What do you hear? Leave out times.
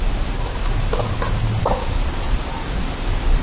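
Scattered keystrokes on a computer keyboard.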